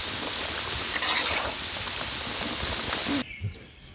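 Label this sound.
frying oil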